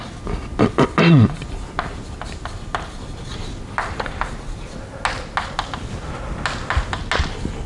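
Chalk writing on a blackboard: a run of short irregular taps and scratches as the words are written. About a second in comes one brief, louder sound that falls in pitch.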